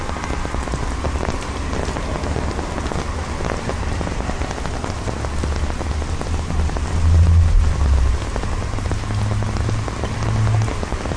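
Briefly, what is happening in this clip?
Rain falling on an umbrella overhead: a dense, even patter of many small drop ticks.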